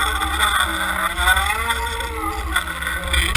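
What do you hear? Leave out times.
A boat's motor heard underwater while towing the camera: a droning whine that slowly rises and falls in pitch over a low rush of water against the housing.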